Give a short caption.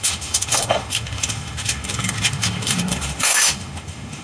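Laundry being hung on a clothesline: scattered light clicks and clinks from hangers and pegs.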